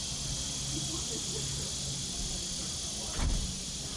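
Steady high-pitched insect chorus, with a faint low hum beneath and a single dull thump about three and a half seconds in.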